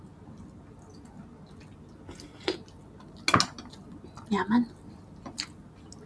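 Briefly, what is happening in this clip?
Eating at a table: broth slurped from a glass cup and a spoon, with chewing and a few short clinks of spoon and dishes.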